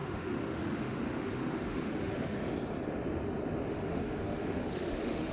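Steady rush of water released through a lake's dam spillway, an even noise with no change in level.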